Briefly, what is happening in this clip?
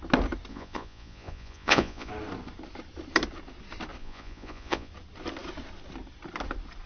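Plastic roll-bar trim panel of a 2016 Jeep Wrangler being pried with a flat screwdriver and worked loose by hand: irregular clicks, knocks and snaps of the panel and its clips as it pops free, over a low steady hum.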